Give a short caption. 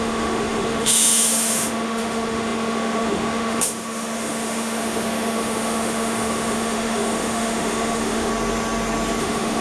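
TIG welding a stainless steel tube: a steady electrical hum throughout.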